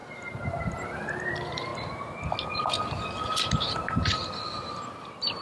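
A faint, distant siren wailing, its pitch sliding slowly down and then back up. A few soft clicks and rustles of a picture-book page being turned come about halfway through.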